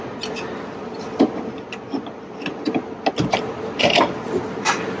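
Handling noise of a plastic plug-in power adapter against a wall outlet: scattered light clicks and rubbing, with a few louder knocks about four seconds in.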